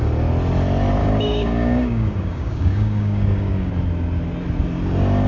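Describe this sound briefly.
KTM Duke 250's single-cylinder engine heard from the rider's seat, accelerating through the gears.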